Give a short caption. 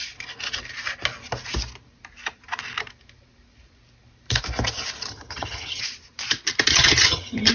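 Paper card stock being handled and slid about on a craft table, heard as several short, sharp rustles and scrapes.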